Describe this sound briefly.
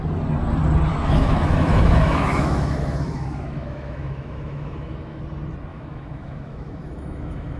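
Street traffic: a steady low engine rumble.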